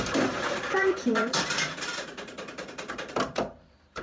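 Coins dropping through a kiddie ride's coin mechanism, a rapid run of metallic clinks and clicks that tails off near the end.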